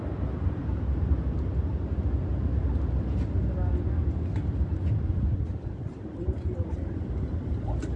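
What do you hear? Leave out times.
Steady city street traffic noise, a low rumble of passing cars, with faint voices now and then.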